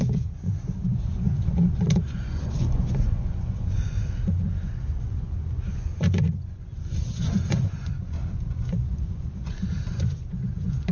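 Scattered sharp clicks and clinks of metal hose fittings and clamps being handled and tightened by hand, over a steady low background rumble.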